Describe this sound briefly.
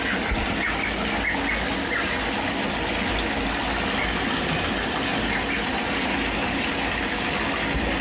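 Steady rush of a tap running into a bathtub.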